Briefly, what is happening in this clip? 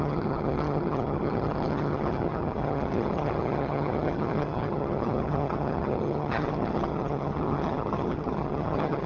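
Railroad car wheels rolling slowly on the track: a steady rumble and rattle of the running gear, with a sharp click or knock now and then.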